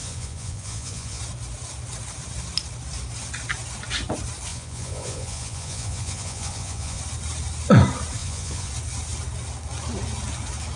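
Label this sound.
firework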